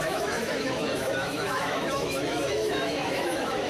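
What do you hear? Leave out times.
Crowd chatter: many people talking at once in a steady babble of overlapping conversations.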